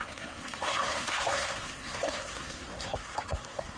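River water splashing and sloshing as a keepnet full of barbel is handled waist-deep in the water, with several short knocks near the end.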